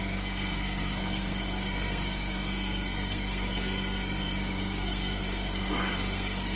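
Steady hum with an even hiss over it, from the compressed air supply that is holding the valve shut from inside the cylinder while the valve spring is compressed.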